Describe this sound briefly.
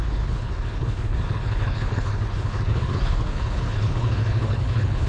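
Ducati Monster's V-twin engine running as the motorcycle rides at low speed through city traffic.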